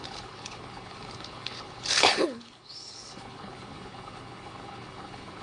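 One short vocal outburst from a child about two seconds in, starting with a hiss and falling steeply in pitch, over a steady low hum.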